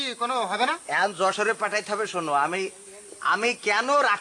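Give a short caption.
Men talking in Bengali, in back-and-forth dialogue with short pauses, over a faint steady hiss.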